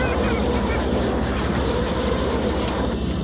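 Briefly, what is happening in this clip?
Dense layered horror-film sound collage: a steady low drone under overlapping, warbling voice-like sounds with no clear words.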